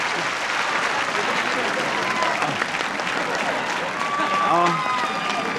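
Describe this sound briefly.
Studio audience applauding and cheering a winning guess, slowly dying down.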